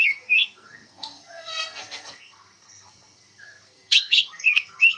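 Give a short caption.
Male greater green leafbird (cucak ijo) singing in loud bursts of short sharp notes and quick gliding phrases, with quieter gaps between.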